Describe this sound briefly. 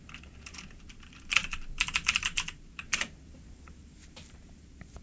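Typing on a computer keyboard.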